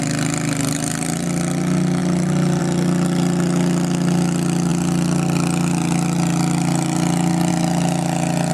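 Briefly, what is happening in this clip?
Garden pulling tractor engine running steadily at high revs under load as it drags a weight sled.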